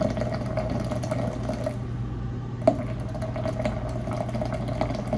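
Hot water pouring in a thin steady stream from a gooseneck kettle into a glass French press of coffee grounds, filling it. A single light knock about three seconds in.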